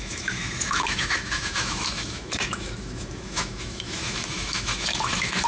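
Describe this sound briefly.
Hands squeezing, tearing and kneading a glittery slime in a bowl.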